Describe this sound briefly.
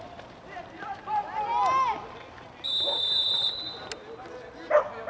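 Players shouting on the pitch.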